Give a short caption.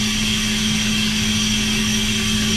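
Cordless drill running at a steady speed with a feather duster spinning in its chuck.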